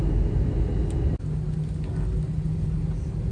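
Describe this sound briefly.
Steady low rumble of a moving vehicle.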